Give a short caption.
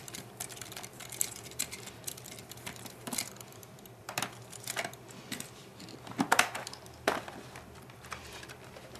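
Irregular small clicks, taps and light rattles of a screwdriver turning out screws and handling the plastic bottom case of a laptop.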